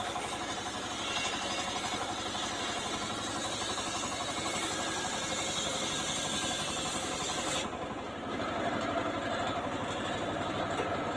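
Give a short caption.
Home-built engine-driven circular sawbench running steadily, its blade ripping a teak plank lengthwise.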